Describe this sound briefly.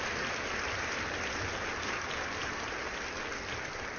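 A group of people clapping continuously.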